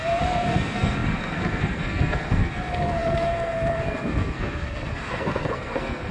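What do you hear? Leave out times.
Sur-Ron electric dirt bike's motor whining, the whine coming and going and its pitch rising and falling with speed, over a steady low rumble.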